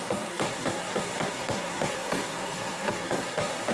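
Light, evenly spaced taps on a CNC mini-mill's loosened column, about three or four a second, nudging the head back into tram. A steady low hum runs underneath.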